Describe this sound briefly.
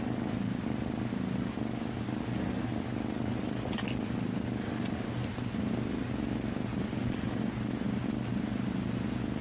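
Kitten purring, a faint steady low rumble, with a few faint ticks.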